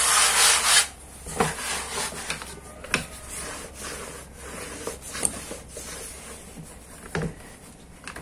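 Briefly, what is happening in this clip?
Rolling pin working a sheet of puff pastry on a floured wooden board: soft rubbing strokes.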